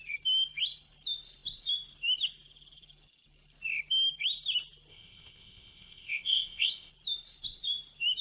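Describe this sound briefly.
Oriental magpie-robin (kacer) singing.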